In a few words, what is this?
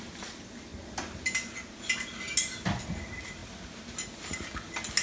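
dishes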